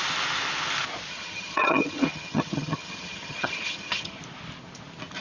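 A steady hiss that cuts off about a second in, then a sharp clank of cast iron with a brief ring, followed by several lighter knocks as the Dutch oven is handled.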